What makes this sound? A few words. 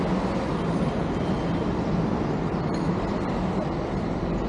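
vehicle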